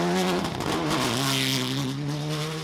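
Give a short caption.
Rally cars at full throttle on gravel stages, engines climbing in pitch and dropping back at each gear change, over several passes that cut off abruptly from one to the next.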